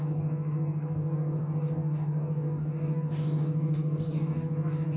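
Microwave oven running: a steady electrical hum.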